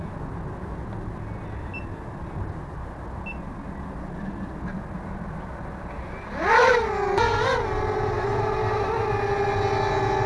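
Small toy quadcopter drone's motors spinning up with a quick rising whine about six and a half seconds in. The whine peaks briefly, then settles into a steady whine as the drone lifts off and hovers.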